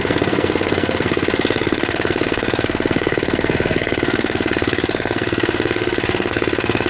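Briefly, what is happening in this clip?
Single-cylinder engine of a two-wheel walk-behind tractor running steadily as the machine drives along a dirt track.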